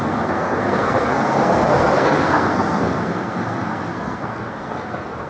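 A vehicle driving past: a rushing noise that swells to its loudest about two seconds in, then fades away.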